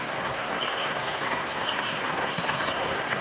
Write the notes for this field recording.
a snappy stream flowing towards the lake at the Buki nature reserve (roland r-07)